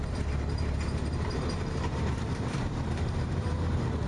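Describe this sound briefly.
Scania OmniCity articulated bus heard from inside the passenger saloon while on the move: a steady engine drone with a whine that rises and falls in pitch as the bus speeds up and slows.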